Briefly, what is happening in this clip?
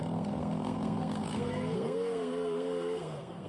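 Snowmobile engine idling.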